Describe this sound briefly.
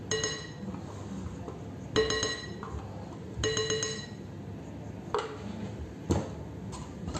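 A utensil knocking and scraping against a glass mixing bowl while plain yogurt is scraped out of plastic pots into it.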